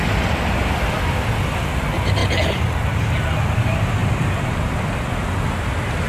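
Cars driving slowly past on a street: a steady rumble of engines and tyres, with a brief high-pitched sound about two seconds in.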